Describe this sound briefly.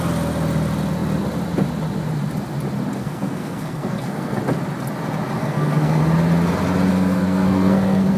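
Audi car's engine heard from inside the cabin on a fast drive over snow.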